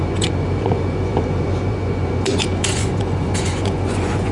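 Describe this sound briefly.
Utility knife blade scoring and scraping the plastic jacket of a thin four-conductor cable, heard as a few short scratchy scrapes and clicks while the jacket is cut and worked off the wires, over a steady low hum.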